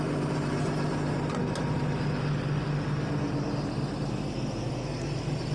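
Caterpillar 320D excavator's six-cylinder Cat C6.4 diesel engine idling steadily, with two light clicks about one and a half seconds in.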